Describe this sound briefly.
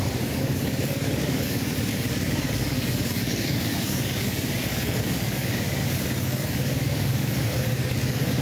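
Steady rush of rain and traffic on a wet city street, tyres hissing on the wet road over a deep, constant rumble.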